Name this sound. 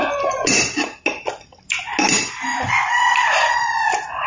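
rooster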